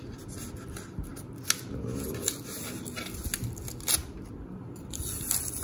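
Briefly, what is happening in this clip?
Masking tape being picked at with a fingernail and peeled off a painted plastic model hull: faint crinkling and rustling with irregular small clicks.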